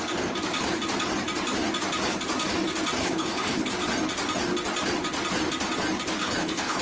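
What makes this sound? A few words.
power hammer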